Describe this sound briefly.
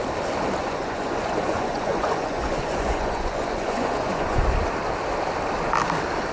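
Fast-flowing river current rushing steadily.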